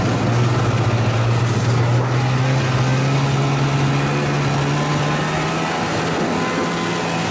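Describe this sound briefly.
Polaris snowmobile's two-stroke engine running steadily under way.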